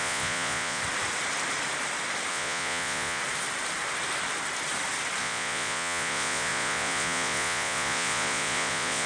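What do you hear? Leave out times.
Steady rain falling, a dense, even hiss.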